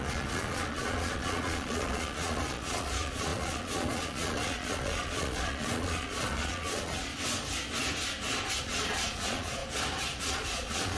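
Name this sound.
body file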